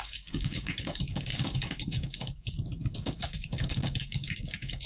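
Typing on a computer keyboard: a rapid run of keystrokes that starts about half a second in.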